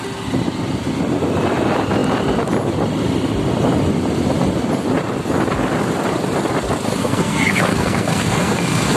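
Wind and engine noise of a moving motorcycle, the wind buffeting the microphone; it gets louder about half a second in and then holds steady.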